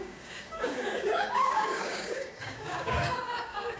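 Comedy-club audience laughing and chuckling, swelling about a second in.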